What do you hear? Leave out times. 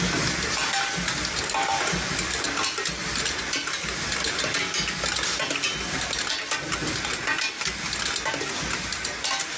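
Plastic bottle caps clattering down an outfeed chute and dropping into a box, a dense, irregular run of small clicks over the steady running hum of an automatic cap-assembly machine.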